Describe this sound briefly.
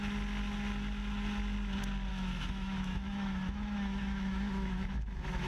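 Shifter kart's 125cc two-stroke engine running hard at high revs, heard from the kart itself.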